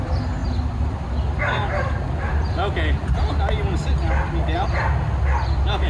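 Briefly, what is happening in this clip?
Boxer-beagle mix dog yipping and whining, many short calls bending in pitch one after another, over a steady low rumble.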